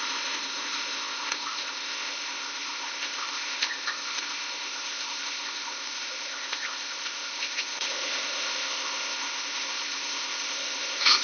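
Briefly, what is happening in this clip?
Paintbrush working paint onto a cast-metal pump cover and pulley.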